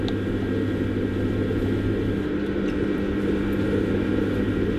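Electric potter's wheel running at a steady speed, its motor giving a continuous low hum while a cup is thrown on it.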